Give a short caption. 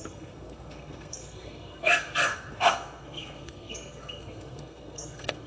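Pit bull puppies eating dry kibble from a metal bowl.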